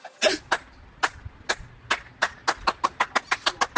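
One person's hand claps, slow at first and speeding up steadily, starting about half a second in.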